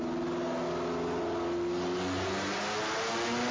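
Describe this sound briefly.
Car engine accelerating, its pitch rising steadily as it grows louder.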